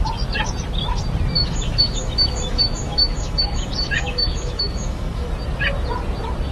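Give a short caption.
Wild birds singing in the open.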